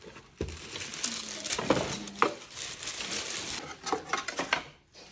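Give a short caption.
Thin white packing wrap crinkling and cardboard box parts rustling and knocking as the packaging is handled, with several sharp knocks of cardboard among the crinkling.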